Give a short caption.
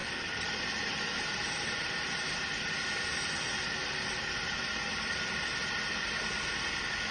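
Power wood lathe running steadily with a constant motor whine, a hand scraping tool cutting the spinning wooden spindle.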